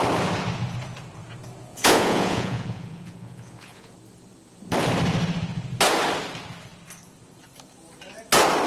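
Ruger LCR .38 Special revolver fired five times at an uneven pace, each shot a sharp crack followed by a long fading echo.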